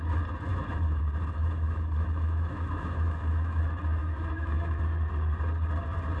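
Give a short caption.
LSX V8 of a Camaro drag car idling with a deep, steady rumble inside the cabin.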